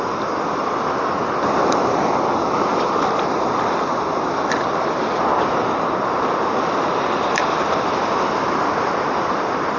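Surf breaking and washing around the shallows, with wind buffeting the microphone; a single sharp click about seven and a half seconds in.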